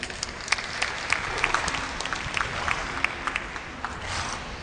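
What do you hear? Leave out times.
Scattered applause from a small crowd.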